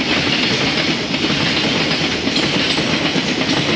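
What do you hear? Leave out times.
Freight train of container wagons passing close by, a steady loud rolling noise with the wheels clattering rhythmically over rail joints.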